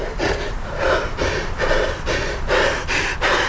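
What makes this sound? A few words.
crying man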